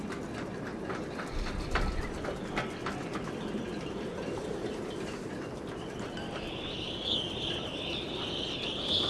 stormy day (force 7-8), wind blows through the riggings of the ships
the city, the country & me: june 13, 2013
Woudsend, The Netherlands